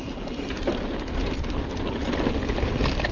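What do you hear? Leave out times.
Mountain bike, a YT Capra, rolling down a dirt singletrack: a steady rush of knobby tyres on dirt, with the chain and frame clattering over bumps.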